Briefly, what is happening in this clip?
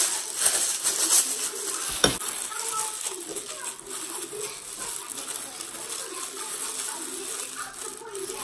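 Thin plastic food-prep glove crinkling as it is pulled onto a hand.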